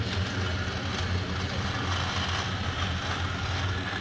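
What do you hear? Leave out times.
Motor of a dog-track lure drive running with a steady hum.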